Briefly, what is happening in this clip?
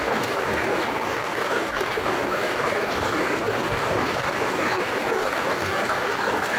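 Shallow river current babbling over rocks in a steady, even rush of water.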